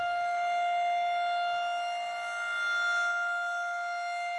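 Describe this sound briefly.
Federal Signal rotating outdoor warning siren winding up.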